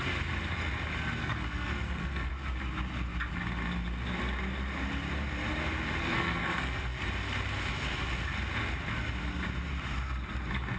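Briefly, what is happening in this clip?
Street stock race car's engine at racing speed, heard on board: loud and continuous, its pitch repeatedly rising and falling as the car accelerates and lifts around the oval.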